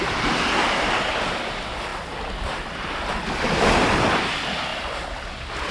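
Sea waves washing onto the shore, the surf hiss swelling and falling back twice, about three seconds apart.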